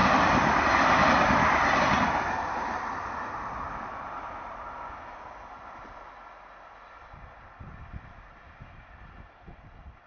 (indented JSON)
{
  "title": "Pont De Brique",
  "date": "2011-04-25 16:29:00",
  "description": "train passing through a station",
  "latitude": "50.68",
  "longitude": "1.63",
  "altitude": "8",
  "timezone": "Europe/Paris"
}